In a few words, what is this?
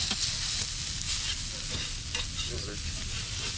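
frying food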